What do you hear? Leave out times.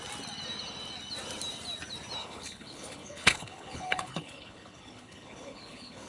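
Hillside scrub ambience.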